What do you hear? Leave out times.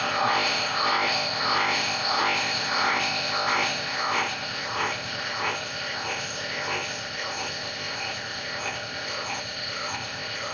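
Stepper-motor-driven rose engine lathe cutting a workpiece.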